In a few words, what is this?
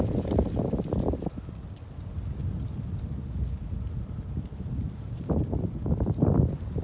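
wind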